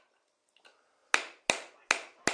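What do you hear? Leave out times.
Hammer blows.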